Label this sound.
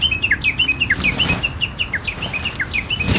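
bird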